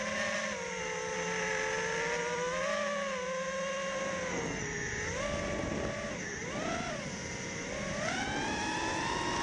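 Armattan Mongoose FPV quadcopter's brushless motors and propellers whining in flight, recorded on board. The pitch dips and rises with throttle changes around the middle, then climbs near the end and holds high.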